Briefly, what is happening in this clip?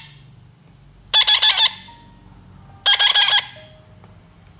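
Baby parrots giving harsh, rapidly pulsed begging squawks as they are hand-fed papaya.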